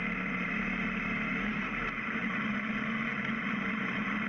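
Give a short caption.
BMW F650 GS motorcycle riding at a steady town-traffic pace, heard from a camera mounted by the front wheel: a continuous engine drone whose pitch drifts gently up and down as speed changes, mixed with road and wind noise.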